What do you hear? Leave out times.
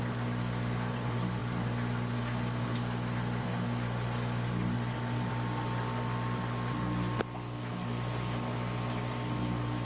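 Aquarium powerhead (AquaClear 201) humming steadily under a hiss of rushing water as it pumps water up through a LifeGuard FB-300 fluidized bed filter.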